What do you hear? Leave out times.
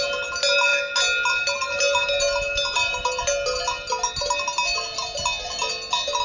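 Many Alpine cowbells worn by a herd of cows clanking continuously, their ringing tones at several pitches overlapping.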